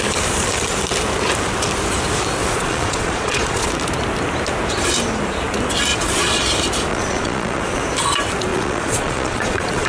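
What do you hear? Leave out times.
Metal cooking pots and utensils clinking and tapping.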